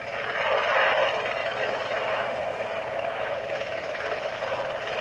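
Helicopter flying overhead, a steady rushing engine and rotor noise that swells about a second in and then holds.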